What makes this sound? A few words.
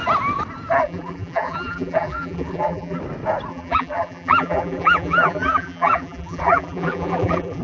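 dogs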